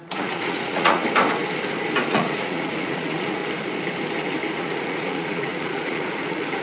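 Food processor starts about a third of a second in and runs steadily, grinding raisins, walnuts and soy milk into jam. A few knocks come in the first couple of seconds as the whole pieces are chopped.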